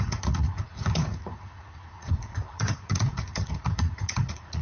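Computer keyboard typing: quick, irregular runs of keystrokes with a short pause about one and a half seconds in.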